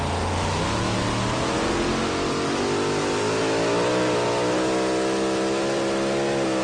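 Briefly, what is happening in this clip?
Hemi V8 of a super modified two-wheel-drive pulling truck at full throttle, hauling the sled.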